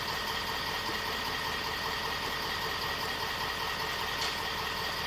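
A steady engine hum with a constant high whine, running evenly without change.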